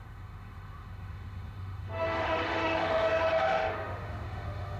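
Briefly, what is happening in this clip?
Approaching CSX freight locomotive sounding its multi-note air horn for a grade crossing: two long blasts.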